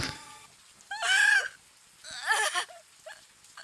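Two short, faint, wavering whimpers from a man crying, a little over a second apart.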